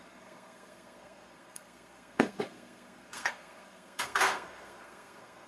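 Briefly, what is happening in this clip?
Handling noise from a phone camera held against clothing.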